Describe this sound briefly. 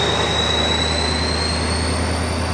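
Two SNCF BB 67400 diesel-electric locomotives passing slowly at a platform: a steady low diesel rumble under a high whine that slowly rises in pitch.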